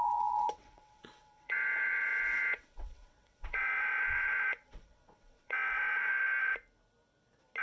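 Sage EAS ENDEC alert beeper sounding one-second beeps every two seconds, four times, counting down to playback of a received weather warning. It opens with the end of a steady two-tone note, the EAS attention signal.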